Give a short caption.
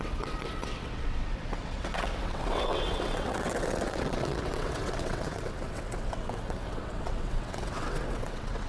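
Outdoor city ambience.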